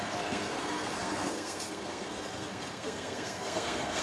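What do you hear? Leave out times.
Tank cars of a freight train rolling past close by: a steady rumble of steel wheels on rail, with rapid clicking and clattering from the wheels and couplings.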